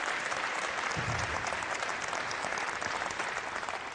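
Audience applauding: a steady patter of many hands clapping, fairly faint, thinning out near the end.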